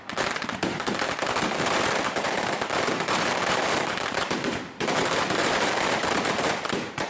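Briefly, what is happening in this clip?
Loud fireworks barrage.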